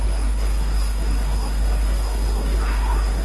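Steady low electrical mains hum with a buzz of overtones from the recording setup, with a faint short sound a little over two and a half seconds in.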